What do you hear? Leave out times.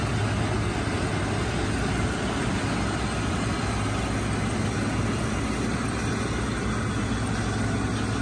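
John Deere 9760 STS combine harvesting corn: its diesel engine and threshing machinery running steadily with a deep, constant hum under a wash of mechanical noise.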